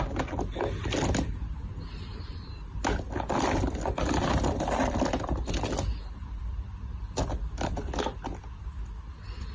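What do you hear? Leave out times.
Small plastic Pokémon Moncolle figures clattering against each other and the clear plastic storage box as a hand rummages through them.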